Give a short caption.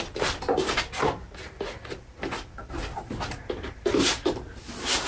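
Irregular light knocks, clicks and rustles of small objects being handled.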